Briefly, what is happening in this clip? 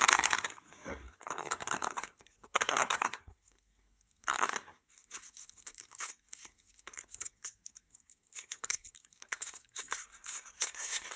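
Foil wrapper of a Kinder Surprise chocolate egg being peeled off by hand.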